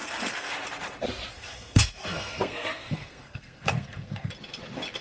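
An American bully dog eating dry kibble from its food bowl: irregular crunching and small clicks against the bowl, with two sharper knocks about two and four seconds in.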